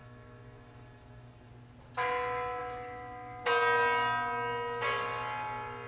Troyes, France - Cathedral bells
The cathedral bells ringing ten, from the museum. These bells are heavy and old, but it's only an heap of terrible cauldrons. Linkage are completely dead, it's urgent to make works inside the bell tower. A sad bell ringing, this could be better.